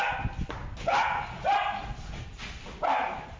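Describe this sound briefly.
A dog barking repeatedly: five loud barks at uneven intervals.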